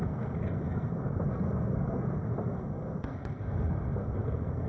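Fireworks display: a continuous low rumble of bursting shells, with two sharp bangs in quick succession a little after three seconds in.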